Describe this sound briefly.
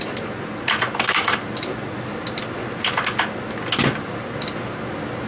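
Computer keyboard keys and mouse buttons clicking irregularly, with some clicks in quick clusters and sparser, single clicks later on.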